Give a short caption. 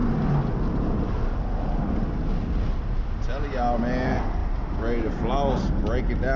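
Car driving at about 40 mph, heard from inside the cabin: a steady engine drone with road and wind noise.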